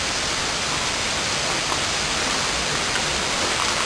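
Steady, even background hiss, with faint clicks about two seconds in and again near the end.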